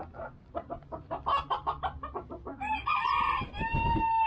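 Domestic chickens clucking in quick short calls, then a rooster crows once, starting about three seconds in and holding its last note until near the end.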